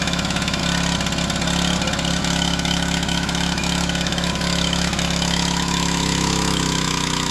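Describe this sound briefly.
Small petrol engine of a portable water pump catching on a pull-start and running steadily as it pumps water from a tank.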